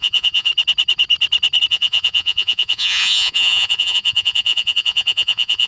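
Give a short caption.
White-throated kingfisher nestlings begging in the nest burrow: a steady, high, rapidly pulsed buzz runs throughout.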